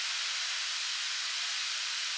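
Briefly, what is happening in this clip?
Park fountain's water jet falling and splashing into its basin: a steady, even rush of water.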